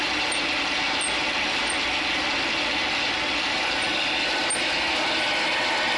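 Drill press running with a large cutter boring into a small engine's metal cylinder head: a steady grinding, hissing noise of metal being cut.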